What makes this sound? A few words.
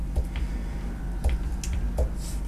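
computer mouse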